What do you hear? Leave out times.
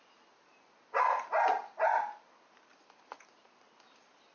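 A dog barking.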